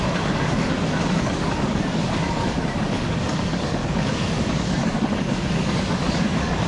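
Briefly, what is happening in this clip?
Freight cars of a long CSX manifest train rolling past close by: a steady, loud rumble of steel wheels on the rails.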